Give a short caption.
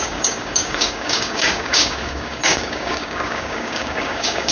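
Chow mein noodles frying in a wok with a steady sizzle.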